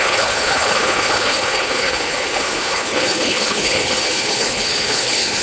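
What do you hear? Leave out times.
Electric motor of an industrial stand stirrer running steadily, turning its stainless shaft and impeller discs.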